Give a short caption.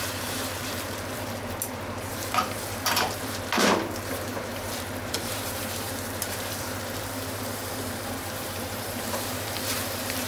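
Cubes of thick deep-fried tofu (atsuage) and green onion sizzling in sauce in a frying pan, with a few sharp knocks as they are stirred with wooden chopsticks.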